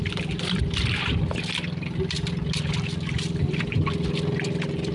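Water lapping and trickling against the hull of a small outrigger boat, with a few sharp clicks and a steady low hum underneath.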